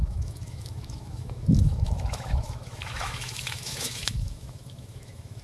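Wet cast net being pulled from shallow river water, with water splashing and trickling off the mesh as it is lifted out, loudest around the middle. There is a thump about one and a half seconds in over a steady low rumble.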